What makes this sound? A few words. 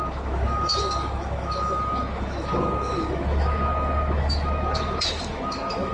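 warning beeper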